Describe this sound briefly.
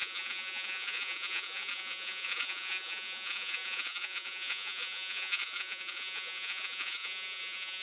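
FDM 3D printer running a print: a high-pitched whirring buzz from its stepper motors and fans, with a fast ripple and a thin whine.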